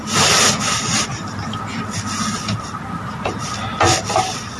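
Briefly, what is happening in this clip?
Handling noise from a plastic rocker power switch and its wires being worked into a sheet-metal panel.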